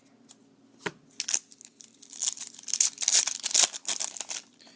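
A foil wrapper of a 2012 Topps Series 1 baseball card pack torn open by hand. A single tap comes about a second in, then about three seconds of loud crackling, crinkling tearing of the foil.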